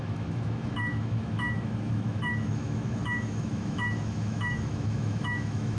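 Modernized Otis Elevonic 401 elevator descending at speed: its floor-passing chime gives a short high beep as each floor goes by, about one every three-quarters of a second, over the steady low hum of the moving cab.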